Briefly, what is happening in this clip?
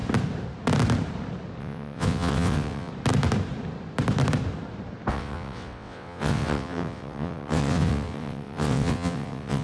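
Daytime fireworks.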